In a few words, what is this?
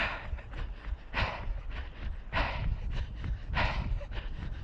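breathing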